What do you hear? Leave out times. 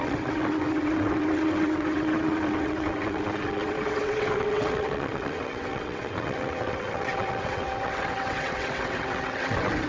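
Running noise of an express train heard from a passenger coach window at speed: wheels on rail and wind, with a steady hum.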